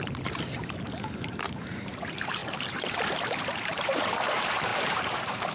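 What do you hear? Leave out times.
Thick wet mudflat mud squelching and popping with many small sharp smacks as a person crawls through it.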